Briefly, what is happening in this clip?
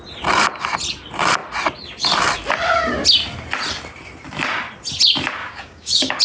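Knife chopping an onion on a wooden cutting board, a quick run of crisp strokes.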